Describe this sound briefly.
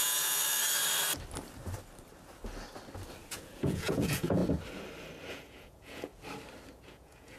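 A power saw cutting a plywood panel.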